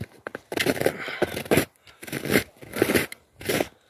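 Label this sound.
footsteps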